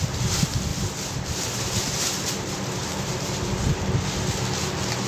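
Paper wrapping rustling and crinkling as it is pulled open to get at a paneer roll, over a steady background hum.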